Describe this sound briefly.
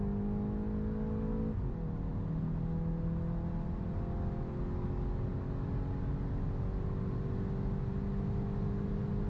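A 2022 Volkswagen Golf GTI's turbocharged four-cylinder engine pulling hard at full throttle through its 7-speed DSG, heard from inside the cabin over road and tyre noise.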